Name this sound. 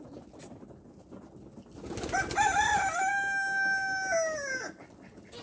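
rooster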